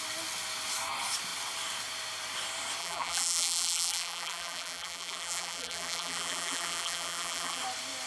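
Handheld cyclonic vacuum running steadily, its motor giving a constant whine under the rush of air. The airflow briefly hisses louder a few times, most strongly for about a second around three seconds in.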